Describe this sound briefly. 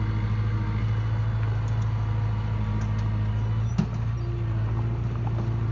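Small crawler bulldozer's diesel engine running steadily as it pushes soil with its blade, a deep even hum.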